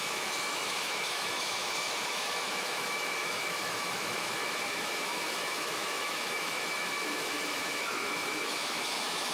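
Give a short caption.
Steady machinery noise: a constant hiss and hum with a steady high-pitched whine running through it.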